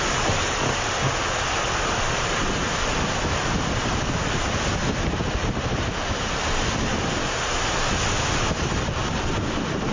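Water rushing through an enclosed water slide tube as a round family raft slides down it: a steady, loud rush of water noise.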